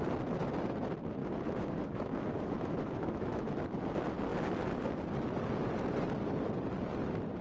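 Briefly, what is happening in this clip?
Steady wind buffeting the microphone over the continuous rush of a moving boat on choppy water.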